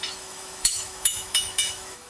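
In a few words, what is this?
hammer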